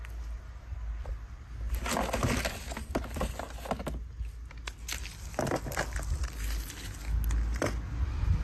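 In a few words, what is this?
toy cars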